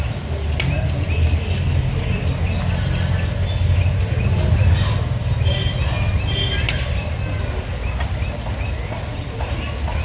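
Metal puller being handled and its bolt turned on a rice transplanter crank: two sharp clicks, one about half a second in and one about six and a half seconds in, over a low rumble with faint bird chirps.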